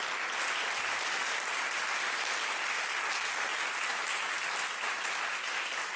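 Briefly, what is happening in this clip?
Audience applauding after the piece ends.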